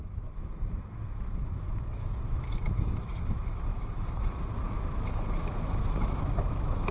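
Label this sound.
road traffic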